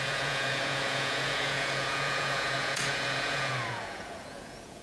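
3D printer's cooling fans running with a steady whirr. A sharp click of the power switch comes about three seconds in, and the fans then spin down with a falling pitch and stop.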